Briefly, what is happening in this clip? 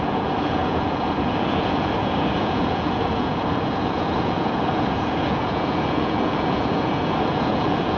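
Steady road and engine noise of a car, heard from inside the cabin while it drives.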